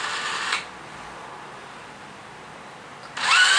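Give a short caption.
Cordless drill with a larger cobalt HSS bit drilling out a broken M6 bolt in a motorcycle engine casing, enlarging the hole so an extractor can be used.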